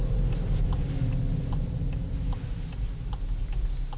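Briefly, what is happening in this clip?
Skoda Octavia RS Combi's 2.0-litre four-cylinder running on the road, heard as a steady low engine and road rumble.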